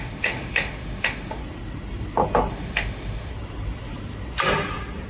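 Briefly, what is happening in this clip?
Rollers being pushed onto their shafts on a straw packing machine.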